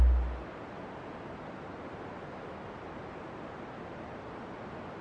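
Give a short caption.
A steady rushing hiss, even and unbroken.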